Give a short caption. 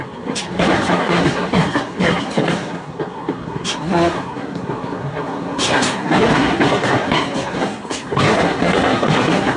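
Hammer blows on hot iron being forged into bar.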